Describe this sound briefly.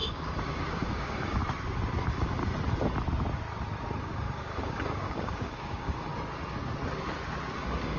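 Steady road traffic noise from running vehicles.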